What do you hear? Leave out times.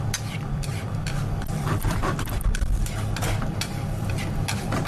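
Utensils stirring and scraping scrambled eggs in a nonstick frying pan: irregular clicks and scrapes of chopsticks and a spatula against the pan, over a steady low hum.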